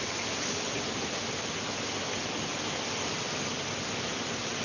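Steady, even hiss with a faint click about half a second in.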